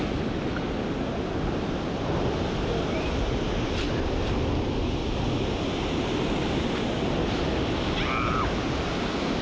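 Small waves washing in over wet sand at the water's edge: a steady rushing surf, with wind buffeting the microphone.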